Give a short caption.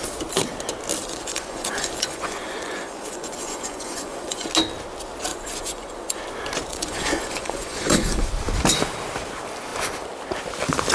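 Metal frame of a heavy-duty camp stretcher being handled: scattered sharp clicks and knocks with some scraping as anti-sway bars are fitted to its legs, and a couple of duller thumps as the frame is set down and shifted.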